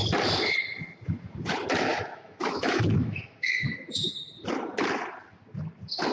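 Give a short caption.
Squash rally.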